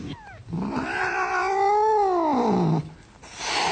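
A cat's long drawn-out yowl, rising and then falling in pitch, followed near the end by a short hiss.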